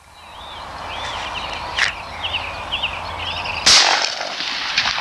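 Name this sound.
shotgun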